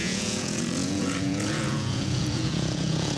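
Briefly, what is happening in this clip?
Several motocross bikes racing, engines revving up and down through the gears as they pass, their pitch rising and falling repeatedly.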